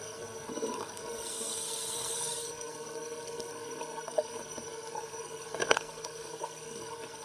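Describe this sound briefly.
Underwater sound picked up through a camera's housing: a steady hum, with a diver's scuba breathing.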